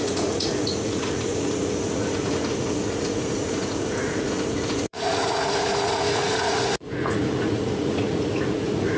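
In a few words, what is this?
water tap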